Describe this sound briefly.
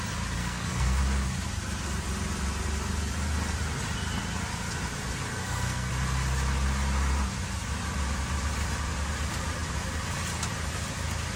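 Auto rickshaw's engine running under way, with road and traffic noise.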